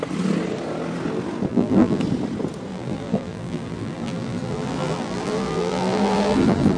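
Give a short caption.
Street traffic heard from a moving bicycle.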